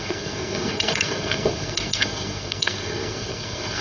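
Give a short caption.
A handful of light, sharp clinks of a metal spoon and a small glass dish against a glass mixing bowl as honey is spooned onto berries.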